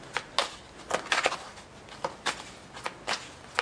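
Tarot cards being shuffled by hand: a run of light card flicks and snaps, about two or three a second, with a quicker flurry just after a second in.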